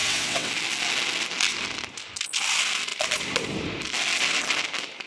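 Aerial fireworks bursting: a sharp bang at the start, then dense crackling from the glittering crackle effects, which fades away near the end.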